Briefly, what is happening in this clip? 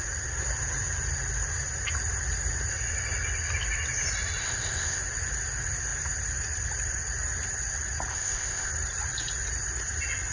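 Insects droning in summer woodland: one steady, high-pitched buzz that never lets up, with a few faint clicks on top.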